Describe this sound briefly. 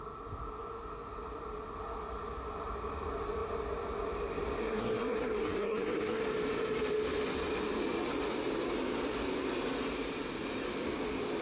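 Freight train of covered hopper wagons approaching and running past on the near track.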